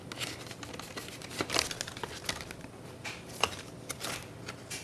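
Soft rustling and crinkling of clear plastic cash envelopes and paper bills as the pages of a ring binder are turned, with a few sharp clicks from the binder's metal rings.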